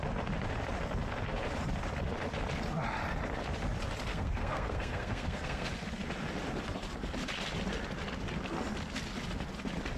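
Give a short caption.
Nukeproof Mega RS mountain bike descending a wet, rocky trail, heard from a helmet camera: constant wind rumble on the microphone, with frequent sharp knocks and clatter as the tyres and bike strike rocks and roots.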